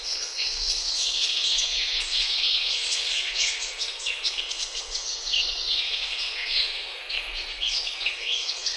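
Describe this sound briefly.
A dense chorus of many songbirds singing at once, with quick overlapping chirps and trills that never pause.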